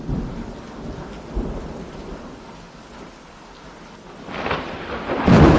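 Steady rain with low rumbles of thunder, building to a loud thunder roll near the end.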